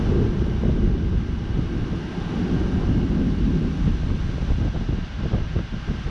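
Storm wind gusting across an action camera's microphone ahead of an approaching thunderstorm: a low, rumbling buffeting that swells and eases.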